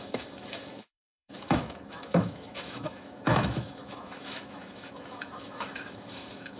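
Three sharp knocks of kitchen dishes being handled while a sandwich is put together, the last and loudest about three and a half seconds in. The sound cuts out completely for a moment about a second in.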